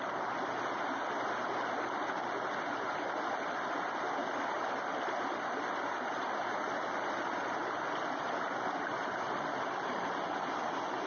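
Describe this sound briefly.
Shallow rocky mountain creek running over stones in riffles.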